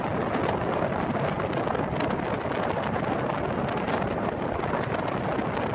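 Steady rushing wind on the microphone mixed with road noise from a moving car, heard through an open side window.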